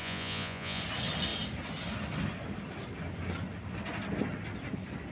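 Steel gondola freight cars rolling past, a steady rumble of wheels on rail, with a sharp knock about four seconds in.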